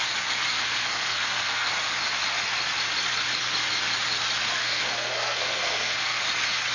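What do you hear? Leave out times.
Battery-powered TrackMaster toy train running on its track.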